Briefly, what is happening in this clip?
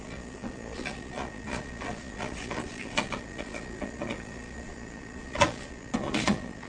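Scattered light clicks and taps of tools and parts being handled at a car's radiator support.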